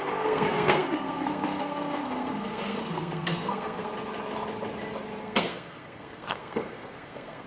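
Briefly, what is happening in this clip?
Douwe Egberts liquid-coffee machine dispensing a short black: a click.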